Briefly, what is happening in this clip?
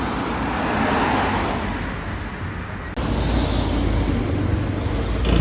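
Road traffic: the steady noise of passing cars.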